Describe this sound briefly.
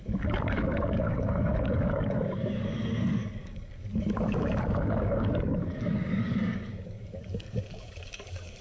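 Scuba diver's regulator breathing, heard underwater.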